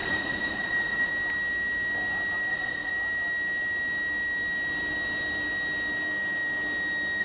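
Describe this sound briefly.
Billet induction heating furnace running: a steady high-pitched electrical whine from the induction coils, sliding very slightly lower in pitch, over a haze of plant machinery noise.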